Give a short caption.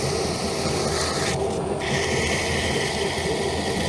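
An Atlas 10-inch metal lathe runs with a steady hum while abrasive cloth is held against a spinning carriage bolt, finishing the turned bolt. The sanding makes a scratchy hiss that comes and goes in bouts.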